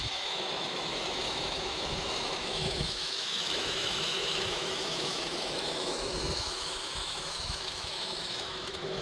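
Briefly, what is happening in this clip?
Sky cycle, a bicycle hung from an overhead steel cable, rolling along the cable with a steady whirring hum, with wind gusting in low rumbles on the microphone.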